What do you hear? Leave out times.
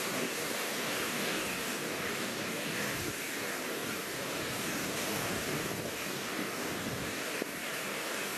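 Sea waves breaking on a rocky cobble shore: a continuous surging rush that swells and eases as each wave comes in.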